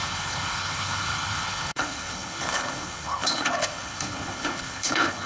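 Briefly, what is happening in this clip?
Gram-flour-coated masala peanuts deep-frying in hot oil.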